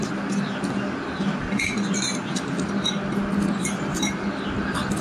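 A metal fork clinking and scraping lightly against a ceramic plate of noodles a few times, the clearest clinks about two seconds in, over a steady low hum.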